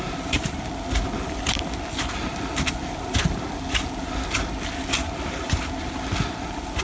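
Footsteps of a hiker walking on a dirt trail strewn with dry fallen leaves, faint, at about two steps a second.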